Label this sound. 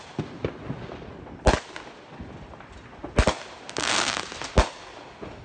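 firework cake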